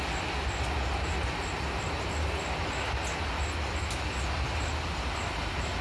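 Steady rain falling, with wind buffeting the microphone as a fluttering low rumble.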